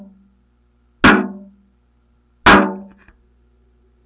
Sound effects > Objects / House appliances
metal can hits
A metal can being hit with my finger at different intensities, recorded with a cheap piezo contact mic, using a cheap amp.